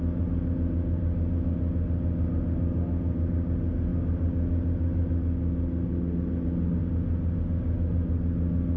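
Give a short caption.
Piston engines and propellers of a light twin-engine airplane, heard inside the cabin as a loud, steady drone that holds the same pitch throughout.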